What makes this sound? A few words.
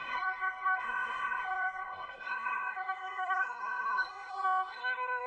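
police siren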